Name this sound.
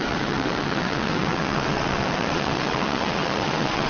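stream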